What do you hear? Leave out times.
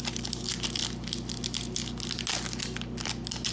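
Wrapper of a 2007-08 Upper Deck MVP hockey card pack being torn open and crinkled by hand.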